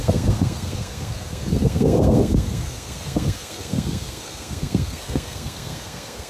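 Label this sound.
wind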